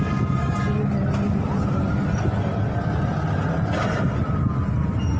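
An emergency vehicle's siren wailing: one slow rise in pitch over a couple of seconds, then a slow fall. It sounds over a steady low rumble of vehicles.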